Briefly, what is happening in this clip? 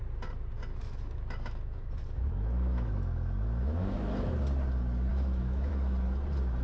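Mitsubishi Pajero off-road vehicle's engine pulling under load on a dirt trail.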